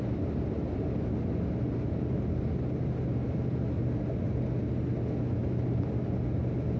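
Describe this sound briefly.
Road noise inside a car cruising at highway speed: a steady low rumble of tyres and engine.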